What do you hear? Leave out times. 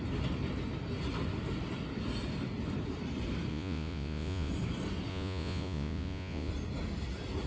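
Intermodal freight cars of a BNSF train rolling past.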